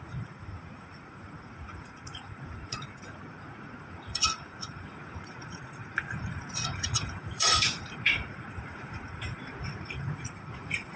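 Scattered light clinks and taps of tableware: a glass plate and a metal fork being touched and set down. The loudest is one sharp clink about two-thirds of the way through.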